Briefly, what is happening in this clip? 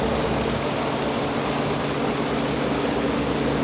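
A fishing vessel's diesel engines running steadily with an even low hum, under a constant rushing hiss.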